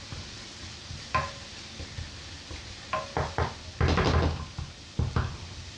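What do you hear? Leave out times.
Wooden spoon stirring chopped onion in a non-stick frying pan.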